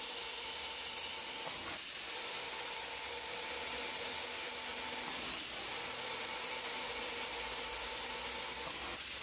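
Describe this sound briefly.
Compressed-air spray guns of an automatic door-painting machine hissing steadily as they spray, over a faint steady machine hum.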